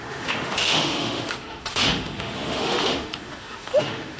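Skateboard wheels rolling on concrete, broken by sharp board clacks and slaps, the loudest about a half and one and a half seconds in.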